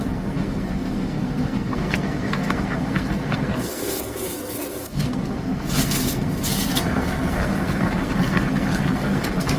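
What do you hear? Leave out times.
Water pouring steadily into a pot of shredded mackerel and radish.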